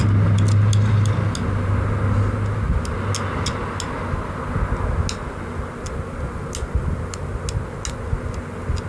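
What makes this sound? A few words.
flintknapping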